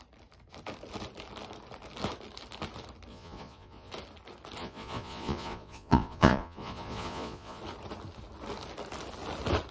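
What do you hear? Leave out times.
White plastic poly mailer crinkling and rustling as it is cut open with scissors and pulled apart.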